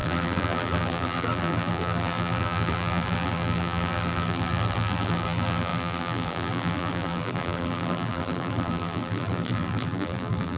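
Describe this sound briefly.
MAN TGS truck's diesel engine running, heard from inside the cab.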